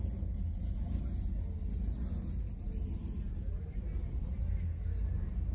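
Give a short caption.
Loud car-show din.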